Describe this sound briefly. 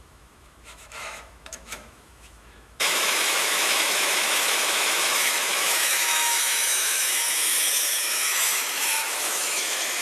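Angle grinder cutting into the rusty sheet steel at the bottom of a car door frame.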